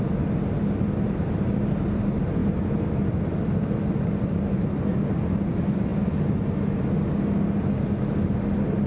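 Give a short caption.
Steady cabin noise of an Airbus A319 in flight, heard from a window seat by the wing: jet engine and airflow rush with a constant low hum, during the descent toward landing.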